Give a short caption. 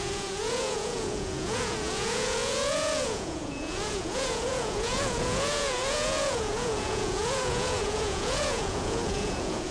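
FPV racing quadcopter's brushless motors and propellers whining, the pitch rising and falling continually with the throttle, over a hiss of propeller and air noise, as heard from the drone's own onboard camera.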